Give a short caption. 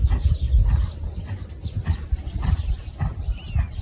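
A horse's hoofbeats on a sand arena surface, a regular run of soft strikes as it moves around the arena.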